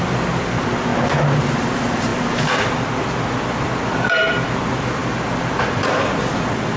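Four sharp knocks and clunks from handling glass bowls and a microwave, over a steady low hum. The one a little past halfway carries a brief ringing tone.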